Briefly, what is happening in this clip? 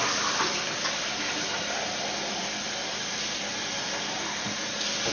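Kitchen tap running into a stainless steel sink.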